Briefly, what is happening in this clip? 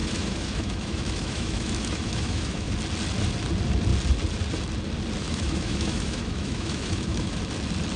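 Heavy rain pelting a car's windshield and roof, heard from inside the moving car as a steady, loud hiss over the low rumble of the road.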